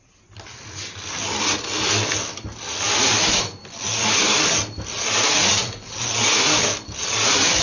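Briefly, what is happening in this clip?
Domestic flatbed knitting machine carriage pushed back and forth across the needle bed, knitting plain rows.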